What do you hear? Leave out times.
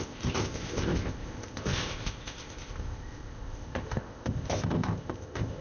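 A sheet-metal kitchen range being shoved and slid into a vehicle's cargo area.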